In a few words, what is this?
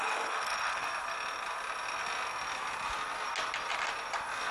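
metal lathe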